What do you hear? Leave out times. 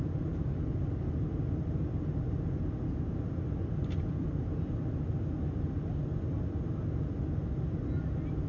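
Steady cabin rumble of a Boeing 767-300ER in flight: engine and airflow noise heard inside the passenger cabin, deep and unbroken.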